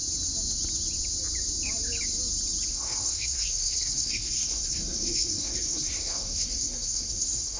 楓林路, Shimen Dist., New Taipei City - Seaside park
New Taipei City, Taiwan